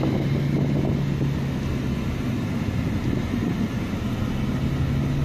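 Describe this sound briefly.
Car engine running steadily at driving speed, a low hum over road and tyre rumble, heard from inside the cabin.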